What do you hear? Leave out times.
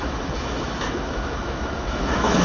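Metal teaspoon clinking and scraping against a ceramic teapot and glass jar as loose dry tea is spooned in: a few single light clicks.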